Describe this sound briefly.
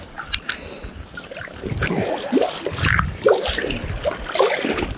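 Shallow water sloshing and splashing as a person wades over stones and moves a hand scoop net through the water, in many short, irregular splashes.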